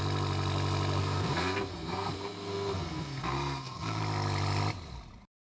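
BMW M5 F10's 4.4-litre twin-turbo V8 revved while parked: held at a steady raised rev for about two seconds, then blipped several times with quick rises and falls in pitch, held again, and dropped back. The sound cuts off abruptly a little over five seconds in.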